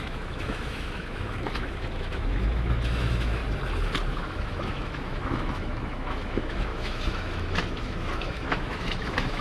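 Wind buffeting the microphone aboard a sailing yacht at sea, a steady low rumble that swells about three seconds in, with water along the hull and a few light knocks.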